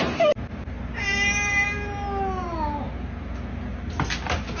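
A dog's bark cuts off in the first half second. Then a domestic cat gives a long meow that falls in pitch, and a second meow rising and falling starts near the end, just after a few light clicks.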